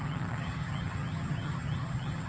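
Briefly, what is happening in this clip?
Outdoor ambience: a steady low rumble.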